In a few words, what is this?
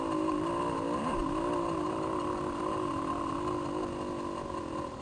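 motorcycle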